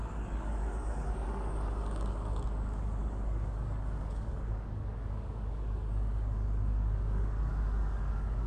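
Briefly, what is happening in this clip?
Road traffic: cars and motorcycles passing slowly close by, a steady mix of engine and tyre noise over a deep rumble.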